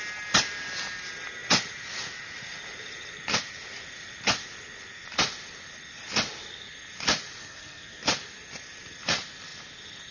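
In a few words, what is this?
machete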